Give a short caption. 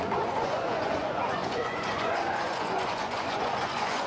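Hooves of a tight group of Camargue horses clattering at a run on a paved street, mixed with a crowd's shouting voices.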